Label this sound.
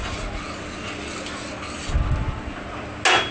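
pot and spatula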